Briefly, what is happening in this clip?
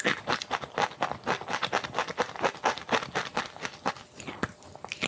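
Close-up crunching and chewing of chalk coated in brown paste and chocolate, taken in big bites: dense crisp crackles with a few short pauses between mouthfuls.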